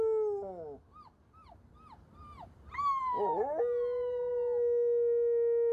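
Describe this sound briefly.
Dog howling, about six long howls in a row.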